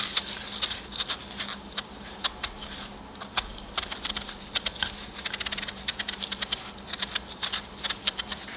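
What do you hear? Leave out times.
Small knife peeling the skin off a firm peach held in the hand: a dense, uneven run of small crisp cutting and scraping ticks as the blade works around the fruit.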